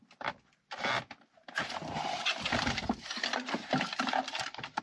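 Hands working among dashboard wiring and plastic parts: a few sharp clicks in the first second, then from about two seconds in a dense stretch of rubbing, rustling and clicking.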